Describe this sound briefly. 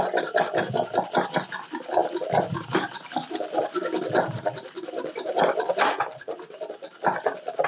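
Push-down spinning hand whisk being pumped up and down in a plastic bowl, beating raw eggs: a fast, steady run of clicks and scrapes with the whisk churning the liquid.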